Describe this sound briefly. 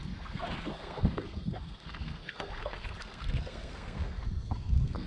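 Feelfree Lure 10 fishing kayak being paddled: water splashing off the paddle blades, with irregular knocks of the paddle against the plastic hull.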